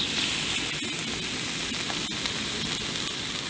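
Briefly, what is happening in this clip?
Slices of raw pork belly frying on a hot domed grill pan, with a steady sizzle. The sizzle starts suddenly as the first slice goes onto the pan.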